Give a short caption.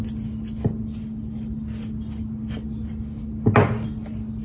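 Dried loose-leaf herbs being poured and coaxed out of a small glass jar into a tall glass spice jar: faint scattered rustles and small clicks.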